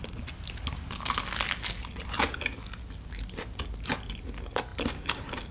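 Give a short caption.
Crunching and chewing of a crispy fried chicken drumstick close to the microphone: many sharp, irregular crunches of the battered skin as it is bitten and chewed.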